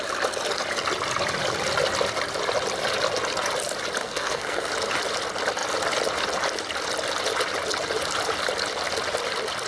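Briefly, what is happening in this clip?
Running water trickling steadily, an even splashing sound without breaks.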